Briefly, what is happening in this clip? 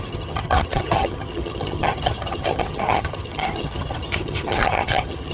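Kitchen knife chopping beetroot on a wooden cutting board: irregular knocks and taps of the blade on the wood.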